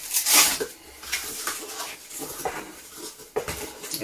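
Packing tape being ripped off a cardboard box, a rasping tear in the first second, followed by quieter cardboard rustling and light knocks as the flaps are handled, with a sharp click about three and a half seconds in.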